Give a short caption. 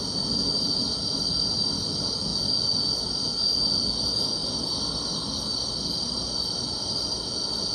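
A steady chorus of summer-night grass insects, a continuous high-pitched trilling with no breaks.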